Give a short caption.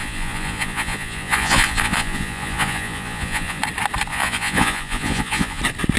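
Mountain bike descending a dry dirt trail at speed: the tyres run over loose dirt while the bike's frame and components clatter and rattle over bumps, with wind rushing on the microphone.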